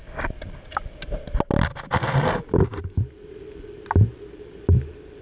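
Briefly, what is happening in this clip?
Pool water sloshing and gurgling against an action camera's waterproof housing, heard muffled from inside it, with many small knocks and clicks as the housing bobs and gets bumped.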